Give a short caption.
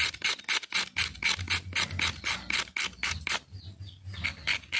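Knife blade scraping a fatwood stick in rapid back-and-forth strokes, rasping off fine resinous shavings and dust for tinder.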